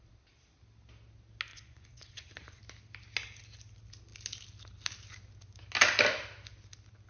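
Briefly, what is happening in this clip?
Red and blue slime being stretched, folded and squeezed by hand, giving sticky clicks and pops.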